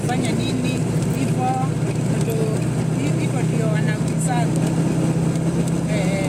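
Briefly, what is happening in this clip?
Steady drone of a moving road vehicle's engine and tyres heard from inside it, with indistinct voices talking under it.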